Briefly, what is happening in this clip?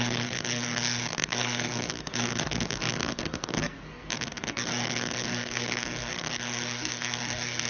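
High-voltage electricity arcing and burning through a wooden board, making Lichtenberg fractal burns: a loud electrical buzz with a deep hum under a crackling hiss.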